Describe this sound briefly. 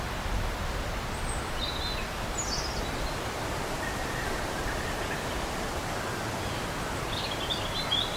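Steady wind rushing over the microphone, gusting and buffeting it now and then, with small birds giving short high chirps here and there above it.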